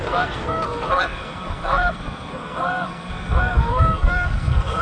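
A flock of geese honking: many short, arched honks, repeating and overlapping throughout. A louder low rumble on the microphone comes in a little past halfway.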